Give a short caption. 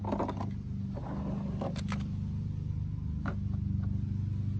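Hollow plastic animal toys and a plastic toy dump truck bed clattering and knocking as the bed is tipped and the toys slide out, in three short bursts of rattling and a single click later, over a steady low hum.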